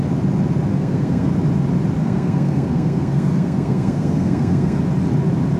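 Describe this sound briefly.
Steady airliner cabin noise in cruise flight: an even, unchanging low rush of engines and airflow heard inside the cabin.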